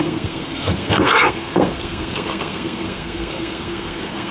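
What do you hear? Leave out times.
Chef's knife slicing tomatoes on a wooden cutting board.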